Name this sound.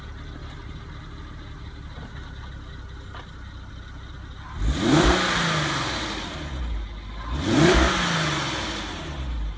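car exhaust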